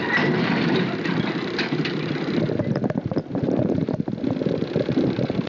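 A motor running with a rapid, irregular clatter, growing stronger about two and a half seconds in.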